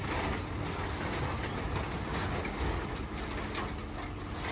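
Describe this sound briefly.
A tractor's diesel engine idling steadily close by, with scrap metal clanking and crashing as a grab digs into and lifts it out of a steel trailer: a few knocks early on.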